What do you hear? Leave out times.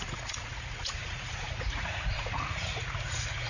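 Close-up eating sounds of people picking meat off small grilled bird bones with their fingers and chewing.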